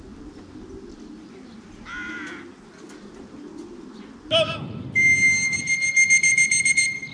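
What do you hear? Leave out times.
Crows cawing.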